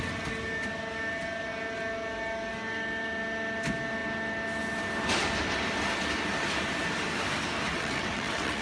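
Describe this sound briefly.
Horizontal hydraulic baler and its feed conveyor running: a steady machine hum with a few held whining tones.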